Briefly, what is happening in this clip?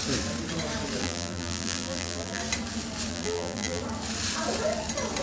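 Food sizzling on a teppanyaki steel griddle, with frequent metal spatula clicks and scrapes against the plate as the chef turns and stirs it.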